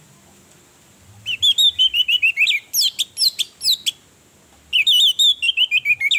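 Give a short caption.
Orange-headed thrush singing.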